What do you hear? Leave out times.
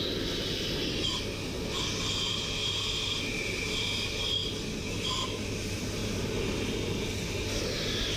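Electric blower running steadily, its motor whining high over a low hum as air rushes out through its hose and the paint spray gun held against it.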